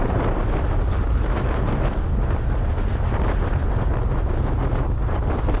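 Wind rushing through a car's open side window at highway speed, buffeting the microphone, over a steady rumble of tyres and road.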